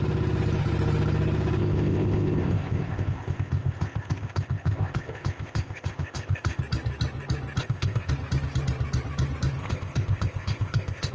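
Kawasaki 250 Meguro SG's single-cylinder four-stroke engine running moments after starting: held at fast revs for about three seconds, then dropping to a slow, even idle with each firing stroke distinct. The bike has just been repaired and runs well.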